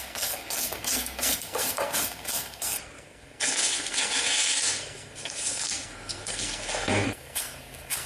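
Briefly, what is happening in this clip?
Paper being sliced against the sharpened edge of a drawknife, a run of short crisp cuts and rustles, as a test of the edge's sharpness.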